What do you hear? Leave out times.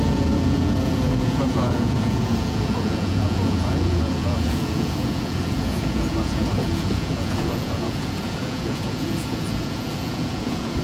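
Alstom Citadis Spirit light rail vehicle braking into an underground station: a steady low running rumble.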